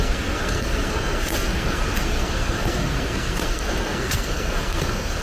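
Footsteps of a hiker walking on a forest trail of dry fallen leaves and stones, one crunching step about every 0.7 seconds, over steady background noise.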